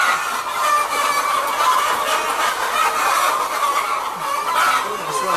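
A large flock of brown laying hens in battery cages clucking, many birds calling at once in a steady, unbroken chorus.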